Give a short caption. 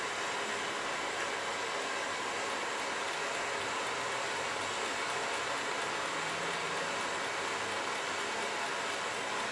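Blowtorch flame hissing steadily against the hot end of a small Stirling engine.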